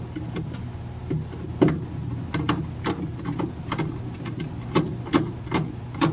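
Hands working a wire loose from a plastic DIN-rail screw terminal block. About a dozen light, irregular clicks and taps.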